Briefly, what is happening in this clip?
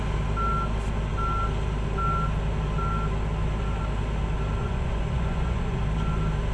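Komatsu PC2000 hydraulic mining excavator's diesel engine running steadily.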